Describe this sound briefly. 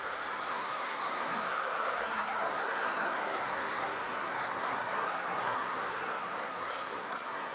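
Airbus A350-1000's Rolls-Royce Trent XWB turbofans running at taxi thrust: a steady jet rush.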